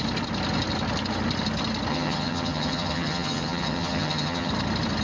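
Vintage tractor engine running steadily while the tractor pulls a rear-mounted tillage implement through soil.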